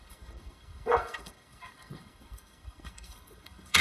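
A dog gives one short bark about a second in, followed by a few fainter dog sounds, with a sharp knock near the end.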